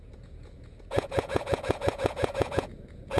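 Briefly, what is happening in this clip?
Airsoft electric gun firing on full auto.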